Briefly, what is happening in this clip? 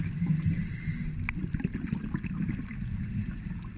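Muffled underwater noise picked up by a camera in its waterproof housing: a low, uneven rumble of water and bubbles, with a few faint clicks.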